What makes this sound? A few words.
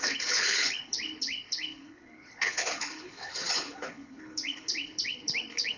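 bird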